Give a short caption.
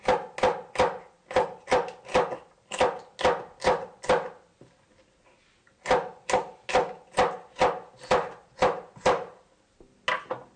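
Chef's knife chopping a green chili pepper on a wooden cutting board.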